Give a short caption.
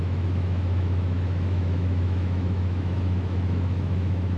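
Ferry's diesel engines droning steadily at cruising speed, a constant low hum, over the rushing wash of the propeller wake behind the stern.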